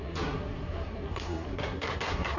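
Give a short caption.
1977 ZREMB traction elevator travelling upward at 1 m/s: a steady low hum from the machine and moving car.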